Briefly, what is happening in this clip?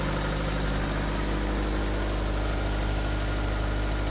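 Old diesel generator set running steadily with a low hum, powering a refrigerated shipping container.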